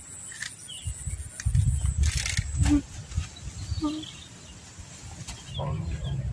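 Outdoor ambience: a low wind rumble on the microphone, a few faint bird chirps, and a thin high steady buzz that stops about two and a half seconds in.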